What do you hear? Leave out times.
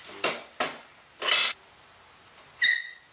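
Metal hand tools and motorcycle rear-wheel hardware clanking.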